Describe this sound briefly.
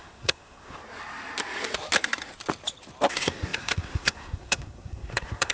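Skateboard wheels rolling on concrete under a fishing rod used as the deck, with many sharp clacks and knocks throughout as the trucks and rod hit the concrete.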